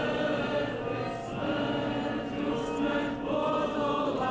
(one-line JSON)
{"title": "Pidvalna St, Lviv, Lvivska oblast, Ukraine - Easter procession in Ľviv, Ukraine", "date": "2015-04-11 23:05:00", "description": "Easter procession around the old town of Ľviv, the former Polish city of Lwów, known elsewhere as Lemberg, in today’s northwestern Ukraine.", "latitude": "49.84", "longitude": "24.03", "altitude": "295", "timezone": "GMT+1"}